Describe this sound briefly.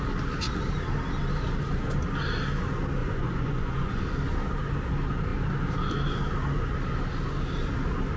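Steady low background hum, unchanging throughout, with a few faint clicks.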